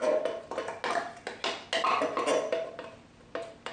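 Spoon scraping and knocking inside an opened metal can of undrained chili beans, emptying it into a saucepan. There are rapid knocks, about four a second, each with a brief metallic ring from the can, for about three seconds. A couple more knocks follow near the end.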